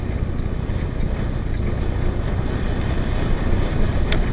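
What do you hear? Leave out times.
Mountain bike rolling fast down a dirt forest trail, heard through a bike-mounted camera: a steady low rumble of tyres on dirt and jostling.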